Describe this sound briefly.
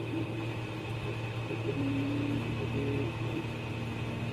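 Creality 3D printer printing a bed-leveling test pattern: its stepper motors whine in short tones that jump in pitch as the print head changes direction and speed, over the steady hum of the cooling fans.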